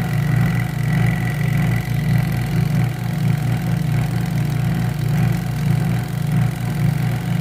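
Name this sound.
electric motor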